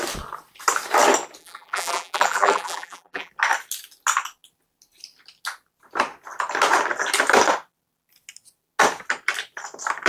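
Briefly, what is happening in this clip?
Irregular bursts of rustling and crinkling, like bedding or packaging being handled.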